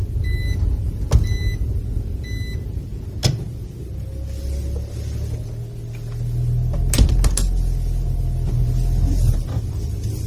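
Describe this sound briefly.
Nissan NV200 van's engine idling and pulling away, heard from inside the cab.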